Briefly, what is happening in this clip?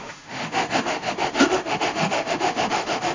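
Sanding block rasping back and forth along the wooden stringers of a model boat hull, shaping them to the bulkhead profile. Rapid, continuous strokes.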